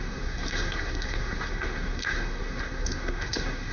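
Someone tasting chutney: faint chewing and mouth sounds with a few small clicks, one sharper about two seconds in.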